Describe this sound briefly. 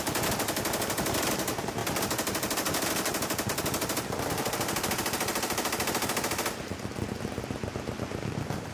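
Belt-fed machine guns firing long, rapid automatic bursts, almost without a break.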